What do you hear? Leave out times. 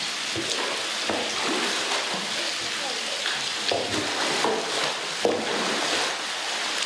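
Long wooden boards churning and splashing hot spring water in a wooden bath: yumomi, the stirring of the spring water to cool it. It makes a steady rush of splashing.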